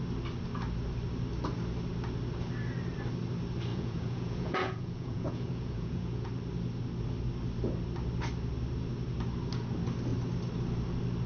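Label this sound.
room tone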